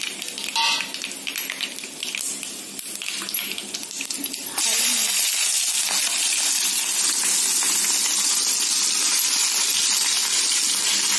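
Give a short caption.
Steel dishes clinking.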